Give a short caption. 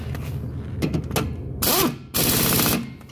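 Metal parts and tools clinking and knocking as a golf cart's front spindle and hub are fitted onto the kingpin, over a steady low hum.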